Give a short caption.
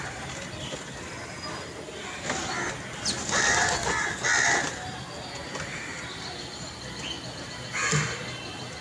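Crows cawing repeatedly in short harsh calls, with house sparrows chirping and wings flapping as birds land and take off.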